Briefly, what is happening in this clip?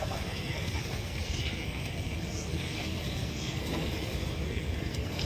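Steady low rumble with small birds chirping now and then, short high chirps scattered throughout.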